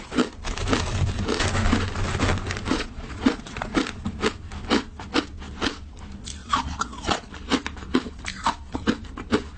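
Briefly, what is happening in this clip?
Shaved ice crunching as it is chewed close to a clip-on microphone.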